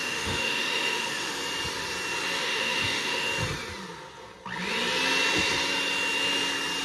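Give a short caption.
Small electric hand mixer beating soft boiled sweet potatoes smooth.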